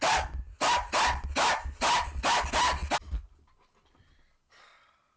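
A man barking like a dog in excitement: a rapid string of loud, hoarse barks, about three a second, with low thumps under them. They stop about three seconds in, leaving only faint sounds.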